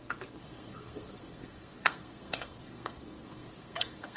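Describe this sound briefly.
Drinking from a plastic water bottle close to the microphone: a few small scattered clicks.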